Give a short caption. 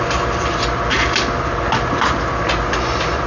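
Small clicks and clatter of tools and a plastic tub being handled on a workbench.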